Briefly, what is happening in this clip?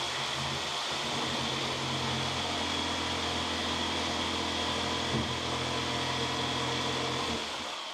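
Jigsaw running steadily with a high whine, cutting a piece of plastic water-main pipe.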